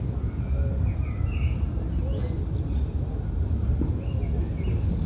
petanque ground at the city stadium, Maribor, Slovenia - preparing the grounds
old men with rakes prepare the gravel surface of the petanque grounds, tennis is player out of view just over the fence, and a small child converses with his parents.